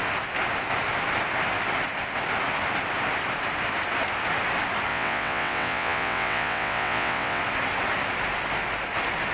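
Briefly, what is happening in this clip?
Heavy rain pouring steadily onto wet ground and standing water, a dense even hiss, with a few sharper drop hits late on.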